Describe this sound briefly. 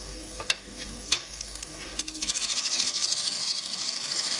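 Gouge cutting a spinning bowl blank of wet cherry wood on a wood lathe.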